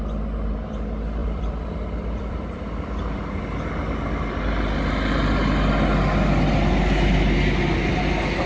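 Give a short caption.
A diesel passenger railcar set approaches and passes close by, its underfloor diesel engines and wheels rumbling louder and louder, with high wheel squeals and rail clicks as the cars go by. The noise drops off suddenly as the last car passes.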